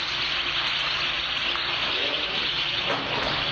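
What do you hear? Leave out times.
A large mass of European goldfinches crowded into crates, all calling at once: a dense, continuous high twittering chatter that merges into an even sizzle-like hiss.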